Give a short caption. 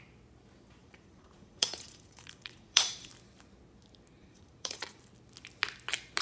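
Metal spoon mixing guacamole in a lava-stone molcajete.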